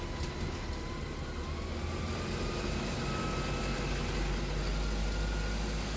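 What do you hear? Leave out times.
PAZ 320414 city bus heard from inside the front of the cabin.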